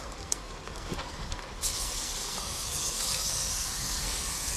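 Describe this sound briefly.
Aerosol spray paint can hissing as paint is sprayed onto a wall.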